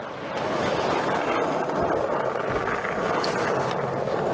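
Skateboard wheels rolling on a smooth concrete floor, with one sharp clack about a third of half a second in as the board lands a kickflip; the rolling noise then picks up again, with a few lighter clicks of the board later on.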